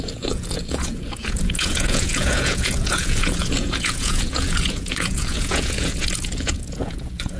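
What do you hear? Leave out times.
Close-miked eating sounds: a person biting, crunching and chewing food, with many short crackles and a few louder crunches along the way.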